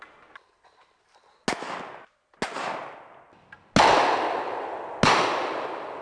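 Four gunshots about a second apart, each trailing off in a long echo; the last two are the loudest.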